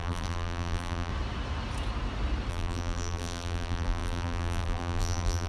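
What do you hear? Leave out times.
SSR T class diesel locomotive approaching at low speed: a low, steady rumble that grows slightly louder.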